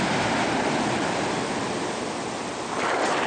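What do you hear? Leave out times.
Ocean surf.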